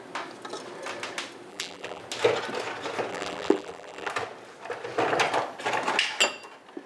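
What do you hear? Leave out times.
Irregular clicks, knocks and light clatter of kitchen utensils and dishes being handled.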